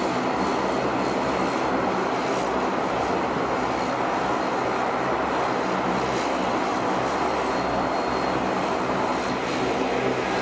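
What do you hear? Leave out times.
Boeing 737-800's CFM56-7B turbofan engines running at takeoff power during the takeoff roll: steady jet engine noise with a high whine.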